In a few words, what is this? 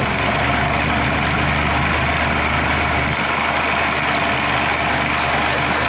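outboard motor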